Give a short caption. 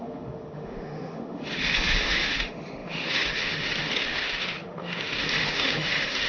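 A fishing reel being cranked to bring in a hooked trout, a steady whirring hiss in spells.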